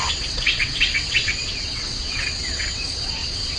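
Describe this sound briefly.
Red junglefowl calling several times over a steady high-pitched insect drone.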